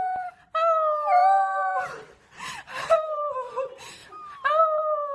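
A dog howling: several long, drawn-out howls, each wavering in pitch, with a breathy, noisier stretch between them about halfway through.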